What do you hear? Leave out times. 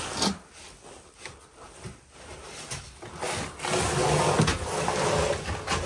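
Irregular knocks and wooden scraping and creaking.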